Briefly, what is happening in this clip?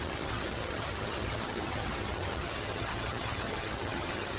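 Mountain river flowing steadily, a continuous rushing of water.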